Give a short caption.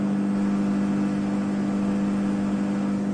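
Steady electrical hum, a low drone with fainter higher overtones.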